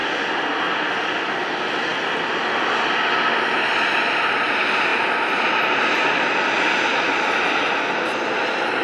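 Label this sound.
jet airliner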